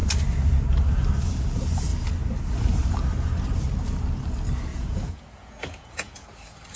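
Low, steady rumble of a car rolling slowly, heard from inside the cabin, with one sharp click just after the start. It cuts off suddenly about five seconds in, leaving much quieter outdoor sound with a few faint clicks.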